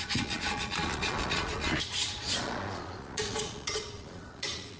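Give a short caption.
Old gasket being scraped off the tractor engine's metal sump.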